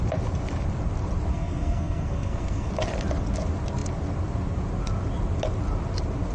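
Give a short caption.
Fingers working potting mix and pieces of banana peel by hand, with a few short, sharp crackles over a steady low background rumble.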